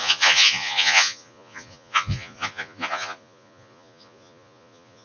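Pop Rocks candy crackling and popping in a mouth: a dense run of sharp little crackles for about the first second, thinning to scattered pops that die out after about three seconds.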